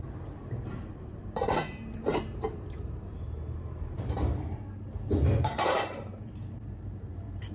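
Stainless-steel pan lid clanking against a cooking pan: a cluster of three sharp metallic clanks about one and a half seconds in as the lid goes on, then another cluster of loud clanks about five and a half seconds in as it comes off. The biryani is being sealed for dum cooking.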